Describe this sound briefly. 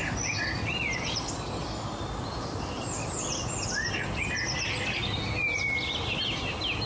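Many songbirds chirping and singing at once over a steady hiss.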